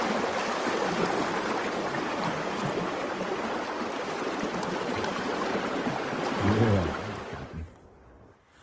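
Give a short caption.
Creek water rushing and churning around fallen logs.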